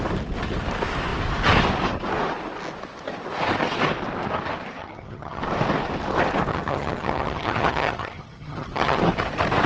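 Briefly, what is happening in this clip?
Skis scraping and carving over hard snow through a run of turns, with wind rushing over the microphone; the noise swells and fades over and over as the turns come.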